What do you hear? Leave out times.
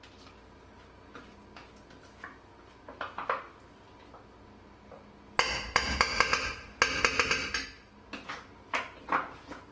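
Kitchen utensil clatter: a spoon scraping and knocking against a plastic tub and other dishes. Scattered light clicks.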